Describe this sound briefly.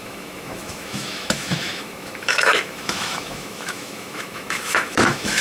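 Hands handling a straight razor and its small cardboard box.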